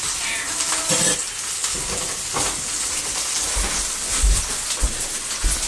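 Trout fillets frying skin-side down in a hot pan, a steady sizzle as the heat comes back up to re-crisp the skin. A few light knocks and low bumps of pan handling in the second half.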